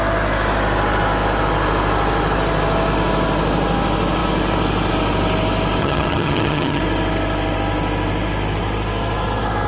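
Massey Ferguson tractor's diesel engine running steadily while it drags a laser land-leveler bucket through loose soil.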